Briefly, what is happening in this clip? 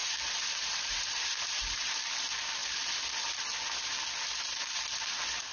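Kimchi pancake batter frying in oil in a nonstick pan, sizzling.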